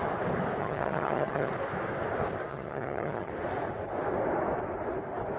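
Jet noise from a formation of Aermacchi MB-339 trainers flying overhead: a steady, rumbling rush of sound that sags a little about halfway through before building again.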